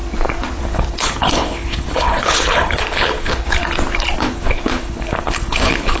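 Close-miked eating of a frozen ice cream treat on a stick: crisp, crackly bites and chewing, many irregular clicks and crunches.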